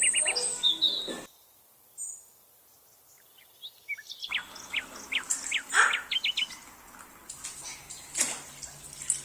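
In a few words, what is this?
birds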